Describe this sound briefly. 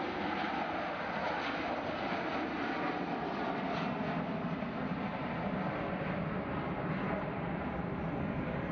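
Jet airliner engines at takeoff power, a steady loud roar.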